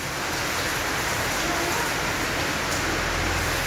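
A steady rushing hiss of noise that swells over about the first second and then holds.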